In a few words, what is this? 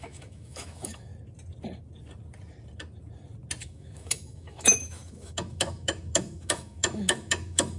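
ratchet wrench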